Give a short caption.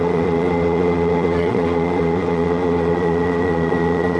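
Stagecoach bus's diesel engine and drivetrain pulling under load up a long hill, heard from inside the bus.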